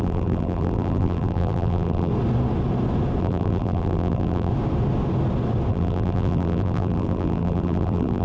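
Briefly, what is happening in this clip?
Car driving, heard from inside the cabin.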